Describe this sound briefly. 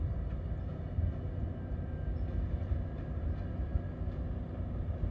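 Diesel-hauled EXO commuter train passing slowly at close range, its locomotive engine running with a steady low drone.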